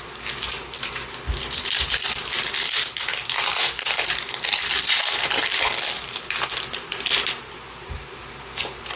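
Foil wrapper of a Pokémon TCG Fusion Strike booster pack crinkling and tearing as it is ripped open by hand, the crackling stopping about seven and a half seconds in, followed by a few faint clicks.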